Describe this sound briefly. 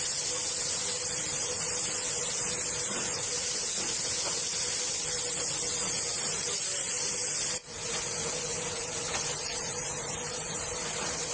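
Meat sizzling on a hot grill.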